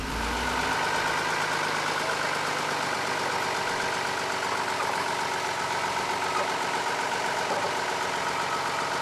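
Mercedes-Benz off-road trial truck's engine idling steadily, with a steady high whine over it.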